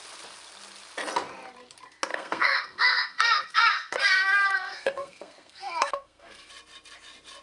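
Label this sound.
frying pan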